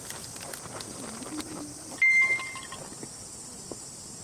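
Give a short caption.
Tableware and small objects clinking and knocking on a camp table.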